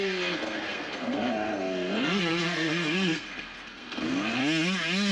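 KTM 125SX single-cylinder two-stroke engine revving hard and rising and falling in pitch as the rider works the throttle and gears. It briefly backs off about three and a half seconds in, then winds back up.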